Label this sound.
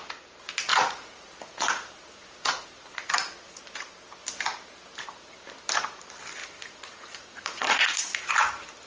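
slime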